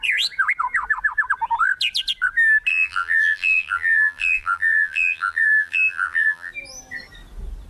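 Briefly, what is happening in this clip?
Caged white-rumped shama (murai batu) singing.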